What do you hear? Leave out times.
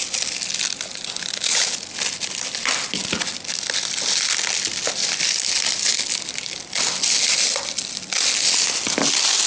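Clear plastic bag wrapping crinkling and rustling in uneven bursts as it is handled and pulled off.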